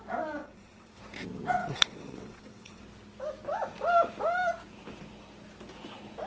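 Five-week-old poodle puppies giving short whiny yips, each rising then falling in pitch: a few right at the start, then a run of about four in the middle. A single sharp tap about two seconds in.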